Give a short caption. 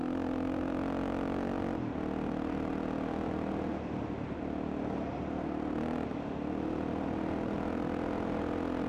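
Dirt bike engine running steadily while riding along a dirt track, heard from on board.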